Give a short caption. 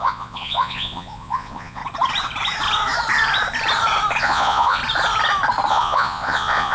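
White-breasted waterhen calling: a dense, loud run of harsh overlapping calls in the first part.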